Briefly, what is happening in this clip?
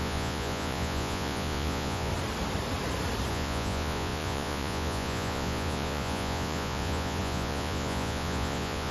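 Indoor surf simulator's artificial wave: a sheet of pumped water rushing steadily over the ride surface, a constant even rush with no change in level.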